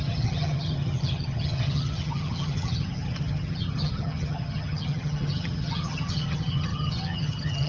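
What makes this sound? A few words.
engine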